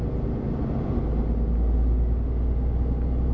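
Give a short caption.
MAN Lion's City 12C city bus's engine running under way, a steady low drone with a Voith automatic gearbox.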